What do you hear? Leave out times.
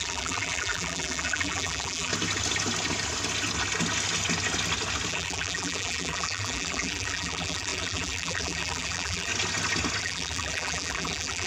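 Water splashing and sloshing steadily as a crowd of koi churns at the surface, with many small clicks and splashes from the fish.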